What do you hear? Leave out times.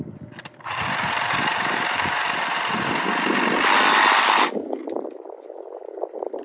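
Cordless saw cutting through the dry lower leaves of a yucca.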